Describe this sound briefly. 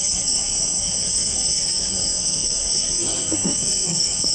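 Crickets and other night insects chirring in a steady, finely pulsing high-pitched chorus.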